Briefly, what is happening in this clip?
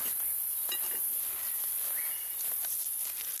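A steady high-pitched insect chorus throughout.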